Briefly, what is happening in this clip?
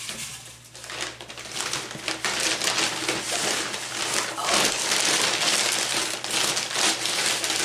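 A plastic shipping bag crinkling and rustling as hands rummage in it and pull a cardboard box out.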